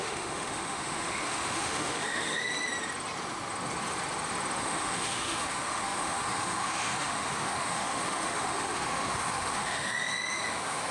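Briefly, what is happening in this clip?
Maintenance-of-way work train of gondolas and rail-handling flatcars rolling past on the track: a steady rumble of wheels on rail, with three short wheel squeals and a few sharp clanks.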